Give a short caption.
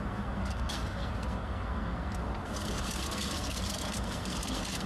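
Road traffic and idling car engines heard from inside a car: a steady low rumble, with short bursts of faint crackling now and then.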